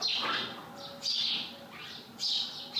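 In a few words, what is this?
sparrow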